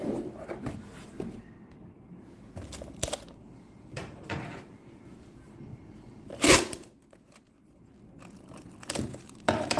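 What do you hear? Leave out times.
A small corrugated cardboard box being closed, taped shut and labelled by hand: irregular rustles, scrapes and knocks of cardboard and packing tape.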